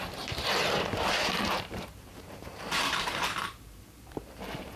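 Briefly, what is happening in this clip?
Hands handling stiff canvas fabric and plastic sewing clips: intermittent rustling of the fabric, with short rattles and clicks as clips are picked from a plastic tub and pushed onto the edges.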